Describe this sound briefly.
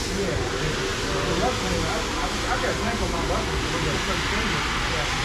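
Rotary floor machine scrubbing shampoo into a wool rug: a steady motor drone under a dense brushing hiss. Later, a high-pressure water jet spraying onto the rug, another steady hiss.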